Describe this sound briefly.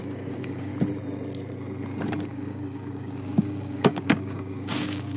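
Plastic food containers and produce bags being handled and stacked on refrigerator shelves: irregular scrapes, rustles and clicks over a steady low hum.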